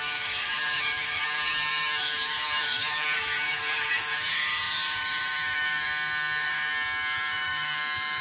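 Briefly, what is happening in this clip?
Braun Series 7 360 Flex electric foil shaver running steadily, a continuous buzz that changes tone now and then as the head is moved over a face lathered with shaving gel in a wet shave.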